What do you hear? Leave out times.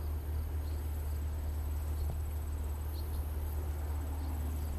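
A loud, steady low rumble throughout.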